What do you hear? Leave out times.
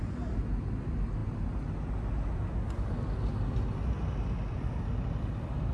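Steady low outdoor rumble with an even, unbroken level and no distinct events.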